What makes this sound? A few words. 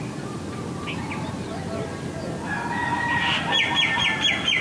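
rooster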